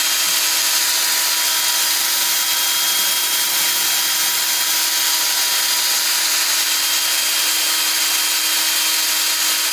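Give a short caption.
Sandpaper sanding a walnut turning.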